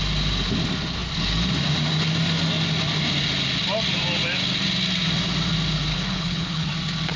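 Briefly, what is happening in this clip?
Jeep Wrangler YJ engine running at low revs as the locked Jeep crawls over a rock ledge.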